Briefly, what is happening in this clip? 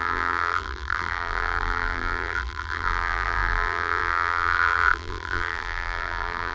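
Vibro Sculpt handheld electric massager running, its self-rotating head whirring against the skin of the belly.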